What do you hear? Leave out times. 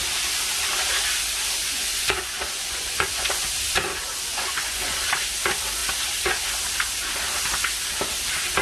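Large chunks of fat-tailed sheep (dumba) mutton dropped into hot ghee in a big wok and sizzling hard. The sizzle starts suddenly as the meat goes in and stays steady. A long metal ladle stirs the meat.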